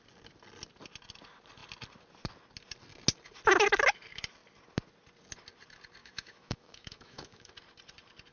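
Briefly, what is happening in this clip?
Screws being backed out of a reflow oven's sheet-metal case with a small hand tool: scattered sharp metallic clicks and light rattling.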